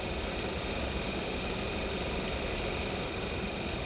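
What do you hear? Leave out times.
Super 8 film camera running.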